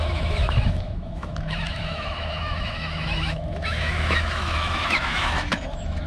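Remote-control toy monster truck's small electric motor and gears whirring steadily, cutting out briefly twice.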